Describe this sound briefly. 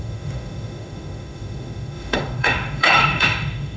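Plastic spatula knocking against a ceramic plate and the rim of a nonstick frying pan while scooping fried rice onto the plate.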